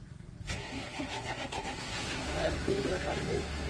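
A truck's diesel engine being started: a click, then about two seconds of rapid cranking before it catches and settles into a steady idle.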